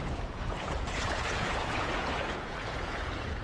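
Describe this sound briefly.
Wind rumbling on the microphone, with water washing at the edge of a rocky shore.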